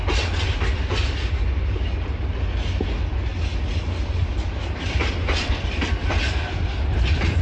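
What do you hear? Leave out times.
Freight train of bogie tank wagons rolling past, its wheels clicking over the rail joints again and again over a steady low rumble.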